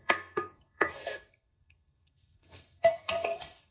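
Kitchenware clinking and knocking while berries are worked out of a pot into a cheesecloth-lined colander. There are several quick knocks with a short ring in the first second and two more about three seconds in, then one heavier thud near the end.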